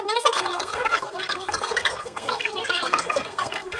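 A person's voice making rapid, garbled, unintelligible vocal sounds, running on without clear words after about half a second.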